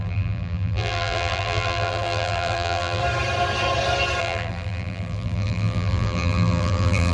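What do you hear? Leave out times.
Diesel freight locomotive's air horn led by an EMD SD70AH sounding for a grade crossing: two long blasts, a short one, a long one and a final short one, over the low rumble of the passing locomotives and rail cars, which swells between the first two blasts.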